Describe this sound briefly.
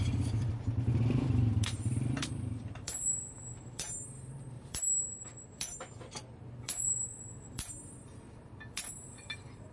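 Hand-forging an adze axe head. First a steady low hum with a few sharp metallic clinks.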